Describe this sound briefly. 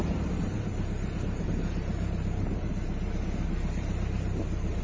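Boat engine running steadily with a low, even hum, with wind noise on the microphone.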